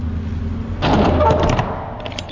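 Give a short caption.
Lorry engine idling with a steady low hum, under metallic clunks and knocks.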